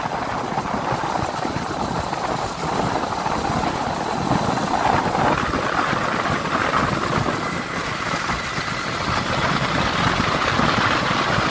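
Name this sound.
motorcycle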